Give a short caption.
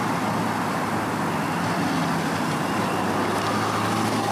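Motorcycle engine running at low speed as the bike is ridden slowly through tight turns, getting louder as it comes closer.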